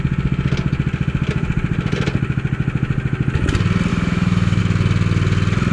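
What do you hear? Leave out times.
MTZ-09N walk-behind tractor engine running steadily while pulling a loaded trailer, its note stepping up and down several times as the throttle and load change.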